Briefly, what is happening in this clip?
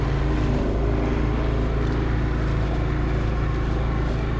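Walk-behind brush mower's small engine running steadily under load as the deck chops through thick weeds and brush.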